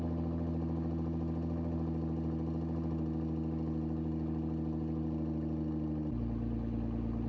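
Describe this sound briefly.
Nissan GT-R R35 Nismo's twin-turbo V6 idling through an Armytrix aftermarket exhaust after a cold start.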